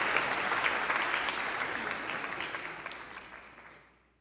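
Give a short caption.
Congregation applauding, many hands clapping together.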